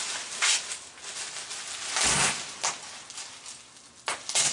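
Bubble wrap crinkling and rustling in a few short bursts as a wrapped part is handled and picked at, with a soft bump a little after two seconds in.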